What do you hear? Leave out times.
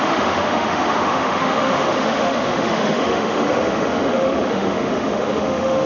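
Diesel engine of a Class 43 HST power car, an MTU V16, running loud close by as the train moves, with a steady engine drone.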